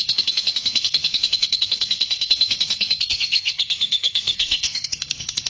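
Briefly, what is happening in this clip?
Fischer's lovebird singing a long 'ngekek': one continuous, very rapid high-pitched chattering trill.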